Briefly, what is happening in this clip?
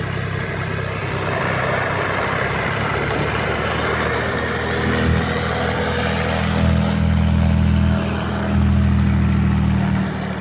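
Cessna 206G single-engine propeller plane on a short landing, its piston engine and propeller running steadily.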